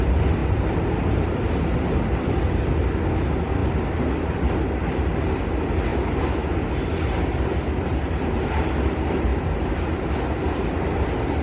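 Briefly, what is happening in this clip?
R46 New York subway car running at speed, heard from inside the car: a steady loud rumble of wheels on track.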